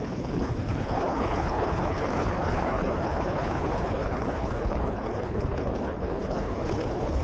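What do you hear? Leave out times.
Suzuki DR650SE's single-cylinder four-stroke engine breathing through an FMF Powerbomb header and FMF exhaust, pulling hard under way.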